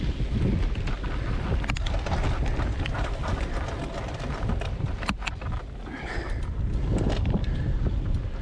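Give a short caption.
Wind buffeting the microphone of a camera riding along on a mountain bike, with scattered clicks and knocks from the bike rolling over the dirt trail.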